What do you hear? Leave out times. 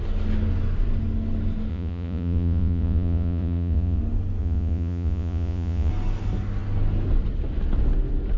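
A Suzuki Jimny's 1.3-litre inline-four engine running at low speed on a rough dirt track, heard from inside the cabin.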